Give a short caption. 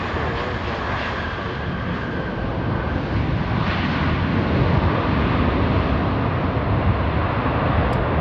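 Airbus A330-300 airliner's jet engines passing close by, with a steady rush and a high whine that falls in pitch as the aircraft goes past. The noise grows louder through the pass.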